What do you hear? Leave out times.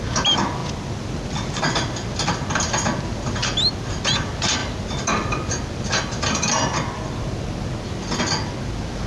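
Irregular light clicks and taps coming in small clusters, with a few faint short high chirps among them.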